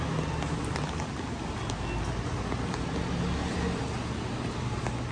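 Wet downtown street traffic: vehicles running past on rain-soaked pavement over a steady rain hiss, with scattered sharp ticks of drops.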